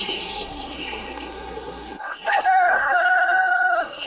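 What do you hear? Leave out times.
Farmyard ambience.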